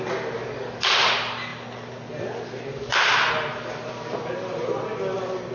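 A baseball bat hitting pitched balls twice, about two seconds apart. Each hit is a sharp crack that trails off in echo.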